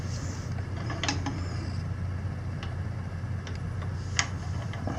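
A few faint, scattered metal clicks and ticks of hand tools being handled and fitted to a motorcycle engine's crankshaft bolt, over a low steady hum.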